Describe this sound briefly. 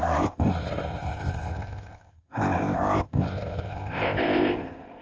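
A big cat roaring.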